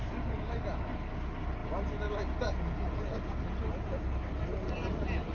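Boat engine running steadily under way, a low even drone, with the rush of water and wind along the hull. Faint voices talk in the background.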